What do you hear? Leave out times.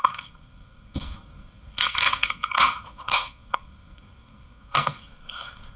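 Scattered plastic clicks and knocks from a TV remote being handled, as its battery cover is slid back on and snapped shut.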